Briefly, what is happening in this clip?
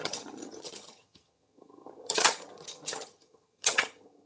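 Foosball table in play: sharp clacks of the plastic players and rods striking the ball and the table, in rapid flurries with short lulls between rallies.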